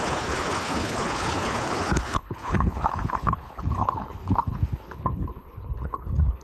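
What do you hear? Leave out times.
Snowmelt-fed mountain creek rushing over rocks in a steady, even rush of water, with abrupt cuts between shots.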